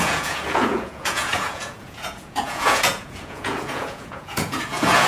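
A hoe digging into soil and gravel: a string of irregular scraping, crunching strokes.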